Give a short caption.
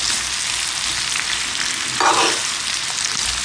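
Sliced onions sizzling in melted butter in a coated frying pan.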